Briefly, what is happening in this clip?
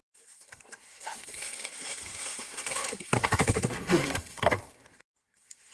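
Powdered laundry detergent poured into an empty stainless-steel washer drum, the granules hissing and pattering onto the metal. It comes as several separate pours with brief silent breaks between them.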